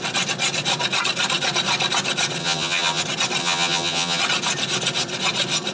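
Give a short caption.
Carrot being grated on a stainless steel box grater.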